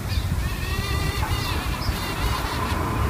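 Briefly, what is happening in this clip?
Eastern carpenter bee buzzing in flight close by, in several bouts, its pitch wavering up and down as it passes.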